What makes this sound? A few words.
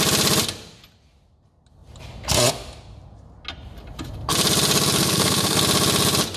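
impact wrench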